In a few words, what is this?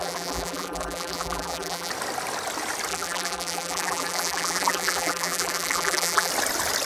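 ambient noise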